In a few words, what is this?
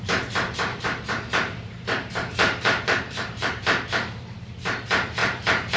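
ladle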